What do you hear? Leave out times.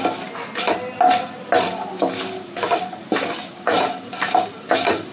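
Wooden spoon stirring pieces of badi (sun-dried lentil dumplings) roasting in a little oil in a nonstick kadai, over a light sizzle.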